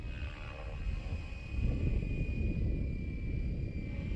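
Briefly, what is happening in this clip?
Electric RC helicopter (Gaui X5) flying: a steady high-pitched whine from its motor and rotor head.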